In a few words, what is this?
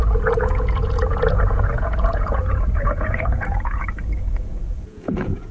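fish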